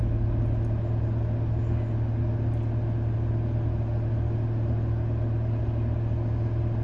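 A vehicle's engine idling steadily, heard from inside the cab, with a low even hum. It is held at idle with no accelerator given.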